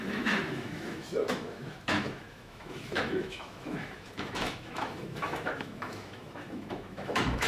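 Chairs and furniture being moved as people get up and change seats at a table: irregular knocks, scrapes and rustles, the sharpest about one and a half seconds in and near the end.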